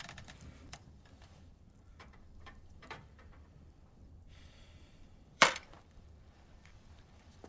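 Dishes and utensils being handled on a wooden surface: scattered knocks and clinks with short scraping sounds, and one loud, sharp knock about five and a half seconds in, over a steady low room hum.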